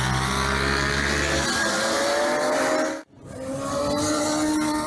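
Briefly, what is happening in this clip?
Racing motorcycles at high revs, their engine notes climbing steadily in pitch as they accelerate through the corner and up the hill.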